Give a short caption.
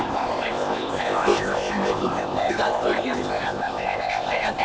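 A dense crowd chattering: many voices talking over one another at once, loud and close, with no single speaker standing out.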